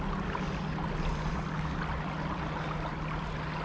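Shallow river water flowing steadily over a rocky bed, an even rushing with a low steady hum underneath.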